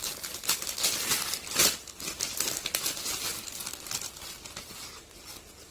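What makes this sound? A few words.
plastic bag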